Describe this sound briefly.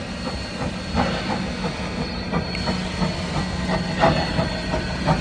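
Steam train drawing into a station and its carriages rolling slowly past close by: wheels knocking over the rail joints with a thin steady squeal, growing louder as the train nears.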